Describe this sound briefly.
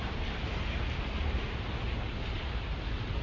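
Steady outdoor background noise with a heavy low rumble and no distinct events.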